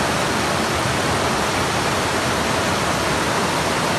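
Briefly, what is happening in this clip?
Mountain stream rushing over rocks and small rapids, a steady hiss of running water.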